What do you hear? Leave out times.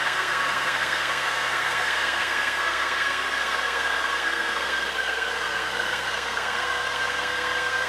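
Honda Gold Wing GL1800's 1.8-litre flat-six engine idling steadily just after being started, with a steady high whine above the engine note.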